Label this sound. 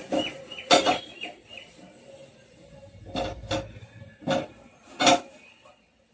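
gas stove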